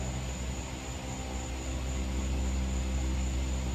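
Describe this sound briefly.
Steady low mechanical drone made of several even, unchanging tones, with a thin, steady high-pitched tone above it.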